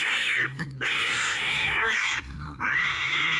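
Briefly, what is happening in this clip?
Two male domestic cats fighting over territory.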